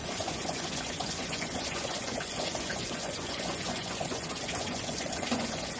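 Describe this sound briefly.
Heavy rain falling steadily, with water running off overhead and dripping and splashing down close by, adding scattered small ticks of drops.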